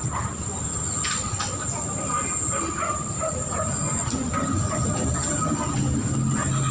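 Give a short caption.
Insects trilling steadily at a high pitch.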